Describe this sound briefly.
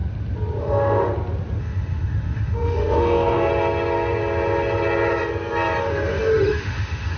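Amtrak Auto Train's horn finishing its crossing signal.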